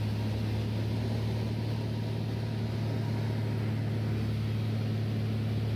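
Light aircraft's engine and propeller heard inside the cabin in cruise: a loud, steady low drone at one even pitch, with a rushing noise over it.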